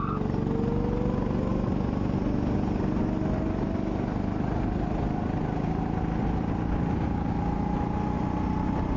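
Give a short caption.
Go-kart engine heard from the driver's seat under way, its pitch rising and falling as the kart accelerates and slows through the track's corners.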